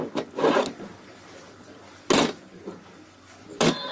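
Plastic wrestling action figures knocked down onto a toy ring's mat: three sharp knocks, at the start, about halfway and near the end. A faint steady tone comes in near the end.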